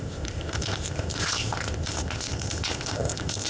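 Foil-like trading-card pack wrapper crinkling and tearing as it is handled and opened, in a run of short, irregular crackles.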